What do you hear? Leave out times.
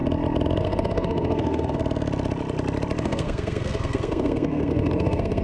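Small two-stroke trial motorcycle engine running as the bike is ridden slowly, its pitch rising and falling again and again with the throttle.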